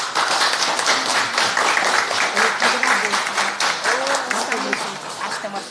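A small audience applauding, with a few voices murmuring underneath; the clapping eases off near the end.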